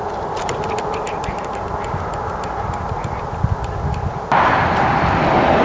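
Outdoor ambience with a scatter of light ticks and clicks over the first half, then a sudden rise to steady wind noise about four and a half seconds in.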